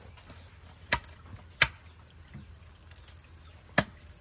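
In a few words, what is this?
knocking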